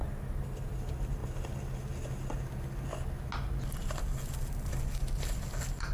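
Steel knife cutting down through a cocoa-dusted tiramisu of mascarpone cream and soaked ladyfingers: soft squishes with scattered light clicks of the blade, over a low steady hum.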